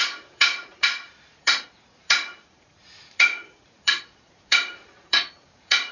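Blacksmith's hand hammer striking a hot iron nail on the anvil, forging its head. The blows ring and come steadily, about one every half second to two-thirds of a second, with a short pause a little before halfway.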